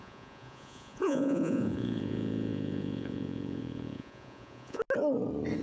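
A husky puppy vocalizing: about half a second in, a long call that drops in pitch and then holds low for about three seconds, followed by shorter falling calls near the end.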